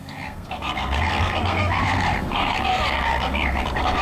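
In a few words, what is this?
bird flock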